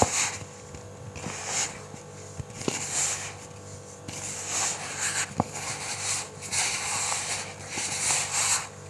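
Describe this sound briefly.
Fingers squeezing and crumbling damp, cola-soaked baking soda clumps.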